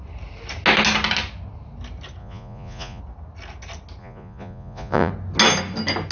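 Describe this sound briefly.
Ratcheting combination wrench clicking in quick runs as nuts are tightened onto bolts.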